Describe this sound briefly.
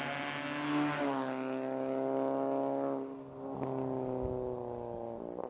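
Audi A3 1.4 TFSI turbocharged four-cylinder with an Armytrix valvetronic aftermarket exhaust, driven hard at high revs. Its pitch steps down at gear changes early on.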